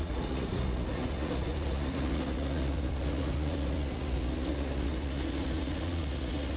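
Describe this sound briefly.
Volvo B7TL double-decker bus on the move, heard from the upper deck: steady engine drone with road and body noise.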